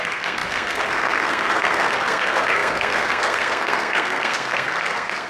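Audience applauding, a dense patter of many hands clapping that starts all at once and thins out near the end.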